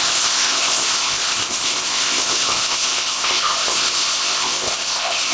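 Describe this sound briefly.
Raw chicken pieces frying in hot oil in an iron karahi, freshly added on top of onions: a steady sizzle.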